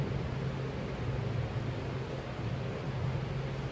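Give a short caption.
Steady low mechanical hum of a gym's ventilation or air-conditioning plant.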